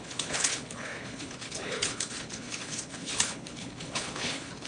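Wrapping paper rustling and crinkling as presents are handled and unwrapped, in irregular scattered crackles.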